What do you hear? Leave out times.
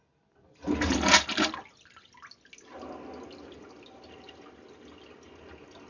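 2018 Gerber toilet flushing with its siphon jet plugged.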